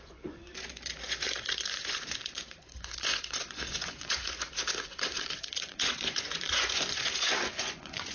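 Shiny wrapper of a 2019-20 Illusions basketball card pack crinkling as it is handled and torn open by hand, in dense crackles that grow loudest near the end.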